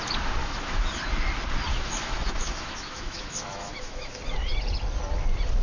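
Wild birds chirping and calling with many short, high notes, over a low wind rumble on the microphone that grows stronger in the second half.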